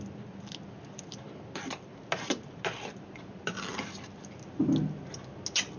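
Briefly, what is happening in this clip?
Steel spoon stirring mashed potato, tomato and eggplant bharta in a stainless steel bowl: soft squelches of the mash with irregular scrapes and clinks of the spoon against the bowl.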